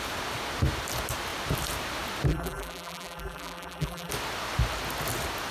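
Hands squishing and pressing glittery slime on a tray, with soft sticky clicks and a few irregular dull thumps, the loudest about two seconds in.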